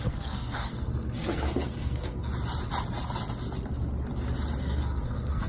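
Plastic being handled: a few soft crinkles, scrapes and light clicks, over a steady low rumble of wind on the microphone.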